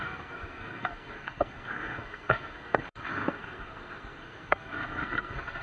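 Spinning reel being wound in short spells while a hooked carp is played, with scattered sharp clicks and knocks from the reel and rod handling.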